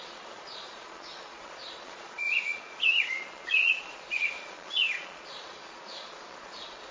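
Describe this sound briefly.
American robin singing.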